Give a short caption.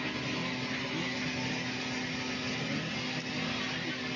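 An engine runs steadily under the hiss of water spraying from a fire hose, with people talking nearby.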